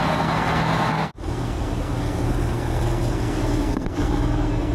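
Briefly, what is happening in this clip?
Heavy diesel engine running steadily.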